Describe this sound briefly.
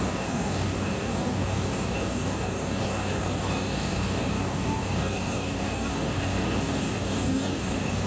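Kobelco SK375 Mark IV log loader's diesel engine running steadily with a constant low hum as the machine swings its boom and grapple to move logs (hoe chucking).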